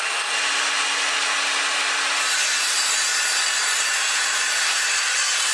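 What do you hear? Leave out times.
Light scratching and handling as a wooden batten is marked with a pencil.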